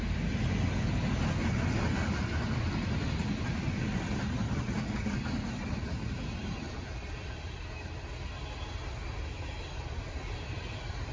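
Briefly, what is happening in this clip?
Freight train passing.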